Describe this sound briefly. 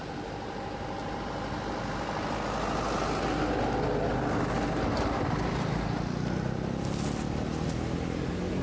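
A motor vehicle passing by.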